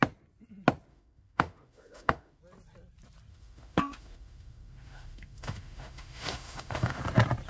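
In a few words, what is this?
chopping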